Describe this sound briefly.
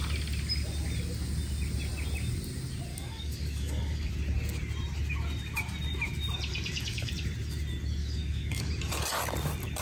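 Rural outdoor ambience: a steady low rumble with birds chirping now and then.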